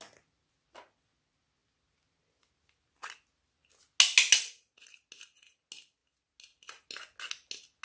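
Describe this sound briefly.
Glossy slime being squished and stretched by hand, giving sticky pops and clicks with crackling runs.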